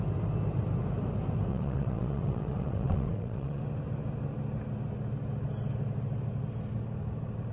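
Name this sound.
tow truck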